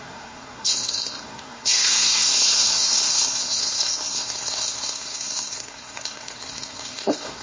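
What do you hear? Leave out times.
Pancake batter sizzling in a hot oiled miniature cast-iron skillet.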